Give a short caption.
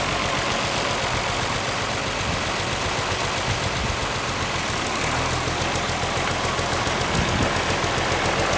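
The 1955 Allis-Chalmers WD-45 Diesel tractor's six-cylinder diesel engine running as the tractor is driven.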